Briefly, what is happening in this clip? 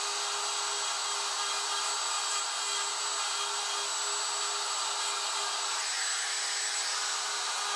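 DeWalt DW618 router running with a steady whine while its bit cuts away the background of a carved wooden sign, the cutting noise rising and falling as the router is moved through the wood.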